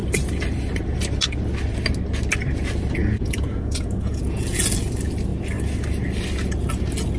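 Crunchy bites and chewing of crispy fried breaded tenders, close to the microphone, with scattered sharp crackles as the crust breaks. Under it runs a steady low hum inside the car.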